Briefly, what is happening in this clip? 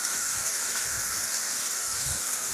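Cloudburst: heavy rain pouring steadily onto waterlogged paving, an even hiss.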